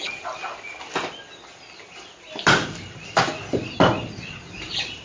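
Beef being chopped with a heavy blade: a few light knocks, then about halfway through three loud, sharp chops roughly two-thirds of a second apart, followed by a couple of weaker ones.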